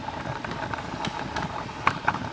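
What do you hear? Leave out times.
Hand tools and metal parts clicking and knocking in irregular, sharp strikes while being handled on a car engine.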